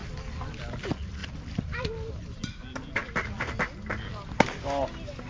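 Distant voices of players and spectators over a low steady rumble, with scattered light clicks and one sharp knock a little after the middle.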